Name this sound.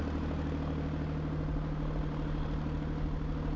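drone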